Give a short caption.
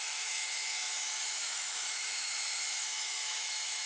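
Cordless drill running at high speed, spinning an old washing machine motor that is wired up as a generator: a steady high whine.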